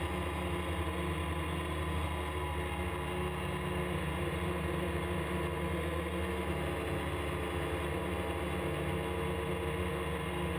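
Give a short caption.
Hexacopter's six electric motors and propellers whirring steadily in flight, heard through a camera fixed rigidly to the aircraft's frame.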